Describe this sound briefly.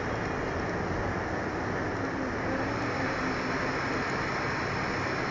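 Steady background noise.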